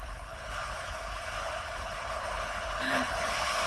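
Ocean surf washing in, a steady hiss that slowly grows louder.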